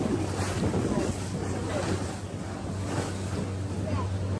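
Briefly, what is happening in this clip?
Tour boat's engine droning steadily, with water rushing past the hull and wind buffeting the microphone.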